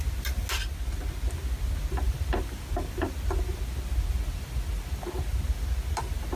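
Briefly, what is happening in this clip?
Soldering a new capacitor's leads into a circuit board: scattered small clicks and ticks as the soldering iron works the joints, over a steady low hum.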